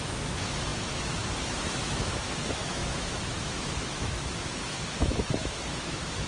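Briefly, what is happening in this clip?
Typhoon: heavy rain pouring and strong wind blowing steadily, with gusty low rumbling underneath.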